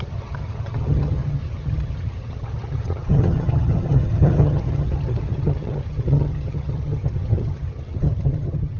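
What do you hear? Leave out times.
Rain falling steadily with low rolls of thunder.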